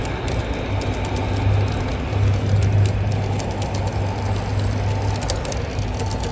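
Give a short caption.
G scale model freight train of double-stack container cars rolling past on track.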